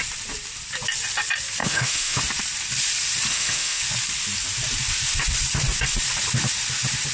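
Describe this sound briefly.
Bacon and chopped vegetables sizzling in a frying pan, with a steady hiss. They are stirred with a plastic spatula that scrapes and clicks against the pan many times at irregular intervals.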